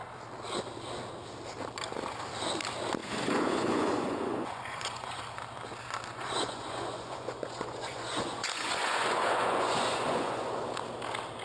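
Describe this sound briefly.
Hockey goalie's skate blades scraping and carving the ice in repeated surges as he pushes and slides across the crease, with a few sharp knocks on the ice.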